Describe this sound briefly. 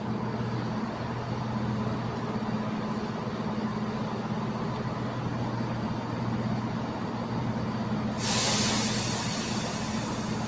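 Class 170 Turbostar diesel multiple unit idling with a steady engine hum.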